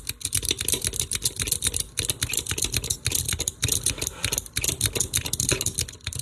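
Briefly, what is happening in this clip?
A steel lock pick raked and jiggled back and forth under tension inside a 1980s Assa bike lock's slider cylinder.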